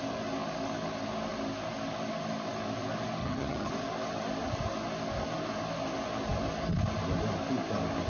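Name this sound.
machine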